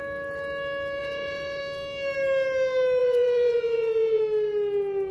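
Outdoor warning siren holding a steady tone, then from about two seconds in growing louder and sliding steadily down in pitch as it winds down. Fainter steady siren tones sound beneath it.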